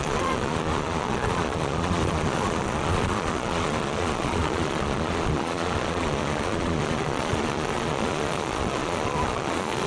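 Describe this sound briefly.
Steady surf and wind noise on a beach.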